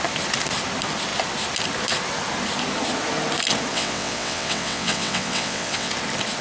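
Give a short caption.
Scattered small clicks, taps and light rustles of hands handling miniature-painting things (paint pots, brush, model) on a tabletop.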